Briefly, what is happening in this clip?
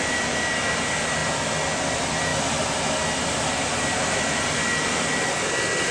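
Steady loud whooshing hum of running fans and motors in an ambulance's patient compartment, with a thin steady high-pitched whine.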